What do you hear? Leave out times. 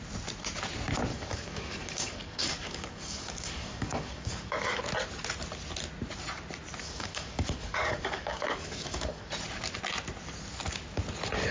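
Trading cards being handled and one slid into a clear plastic sleeve: scattered soft clicks and brief rustles of plastic.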